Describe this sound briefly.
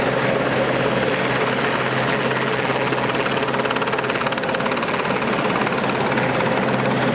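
Westland Sea King search-and-rescue helicopter flying low over open water, its rotors and turbines making a steady, continuous drone with a few constant humming tones.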